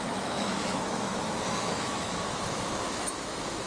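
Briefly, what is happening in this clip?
Street traffic: cars and a pickup truck passing on a multi-lane city street, a steady wash of engine and tyre noise.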